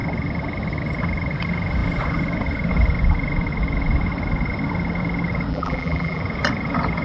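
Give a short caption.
A steady high-pitched animal trill of fine rapid pulses, pausing briefly a few times, over a low background rumble with a few faint clicks.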